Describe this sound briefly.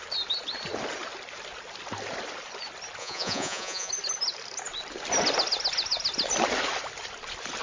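Water trickling and splashing over rocks.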